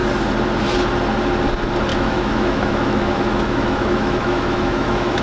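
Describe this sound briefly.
Steady mechanical hum with several held tones, of the kind a room fan or air conditioner makes. A few faint clicks come through, as a cardboard action-figure box is turned on the table.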